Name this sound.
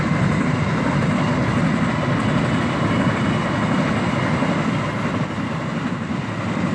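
freight train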